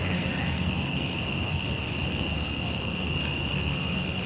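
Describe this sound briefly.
Insects droning steadily at one high pitch.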